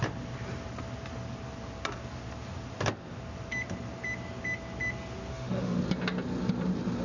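Microwave oven running with a steady hum, with a couple of sharp clicks and four short high beeps near the middle. Then a commercial spiral dough mixer kneading bread dough takes over with a louder, deeper steady motor hum for the last couple of seconds.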